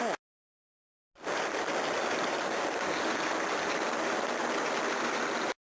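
Rainwater gushing from a PVC downpipe outlet onto the ground in heavy rain, making a steady rushing noise. The noise cuts out completely for about a second soon after the start, and again near the end.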